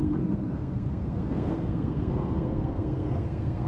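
Many motorcycle engines running together at low speed in a slow-moving pack, a steady dense engine rumble.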